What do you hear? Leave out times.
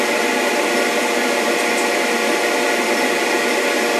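Electric motor of a wood lathe setup running steadily, a constant hum of several steady tones with no change in speed.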